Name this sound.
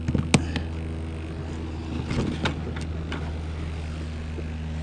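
engine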